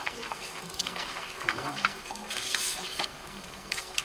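Meeting-room handling noise: papers rustling and small scattered knocks and clicks at a conference table, with a longer burst of rustling about two and a half seconds in.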